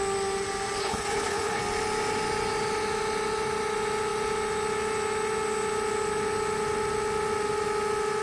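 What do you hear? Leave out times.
FPV quadcopter's electric motors and propellers whining steadily in flight.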